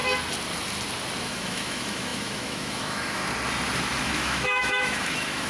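Vehicle horn: a short toot right at the start, then two quick, louder toots about five seconds in, over the steady noise of slow road traffic.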